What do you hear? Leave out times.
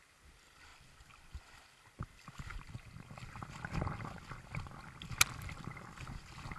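River water splashing and lapping around an inflatable inner tube and the towing craft, churned by the rider paddling with his hands.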